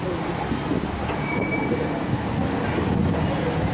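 Heavy rain falling steadily and splashing on a wet paved street and parked cars.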